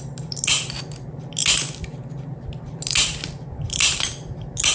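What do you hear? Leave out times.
Small pieces of cut glass clicking as they are set down one by one on a glass base.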